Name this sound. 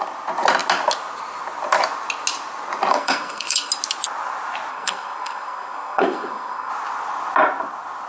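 object handling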